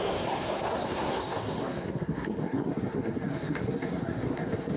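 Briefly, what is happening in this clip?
Ex-Canadian National 2-8-2 Mikado steam locomotive #3254 running with a train, steam hissing and wheels clattering on the rails.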